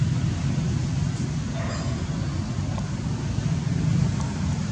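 Steady low rumble of outdoor background noise, with a faint voice about two seconds in.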